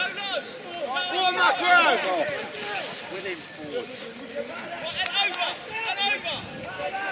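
Several voices shouting and calling over one another, from rugby players and touchline spectators. The shouts come in clusters, loudest about one and a half seconds in and again at the end.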